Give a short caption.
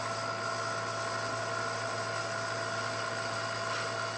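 Bridgeport milling machine running an end mill through aluminium plate on a facing pass: a steady whine of the spindle over the hiss of the cut.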